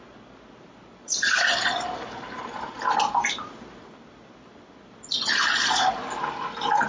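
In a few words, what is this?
pouring liquid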